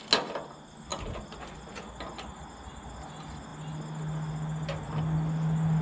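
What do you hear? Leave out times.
Scattered knocks and clanks from work on a truck chassis, over a steady chirring of crickets.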